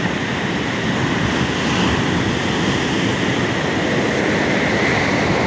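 Steady rushing of ocean surf breaking on a sandy beach, swelling slightly louder, with wind on the microphone.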